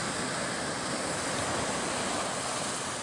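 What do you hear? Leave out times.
Ocean surf washing onto a pebble beach, a continuous rush that slowly swells and eases, with wind on the microphone.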